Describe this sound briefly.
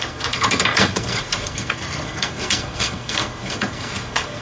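Irregular small metallic clicks and taps as a screwdriver works the Robertson (square-drive) screws holding the circuit board in a sheet-metal housing, with a faint steady low hum underneath.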